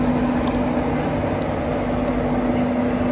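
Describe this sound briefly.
A train standing at the platform, running with a steady, unchanging hum: a low drone with a higher tone above it. A few faint clicks.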